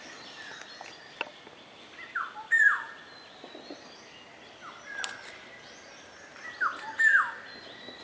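Black-hooded oriole calling: three times a pair of clear whistled notes, each sliding down in pitch, repeated about every two seconds.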